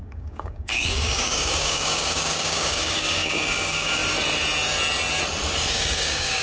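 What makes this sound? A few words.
angle grinder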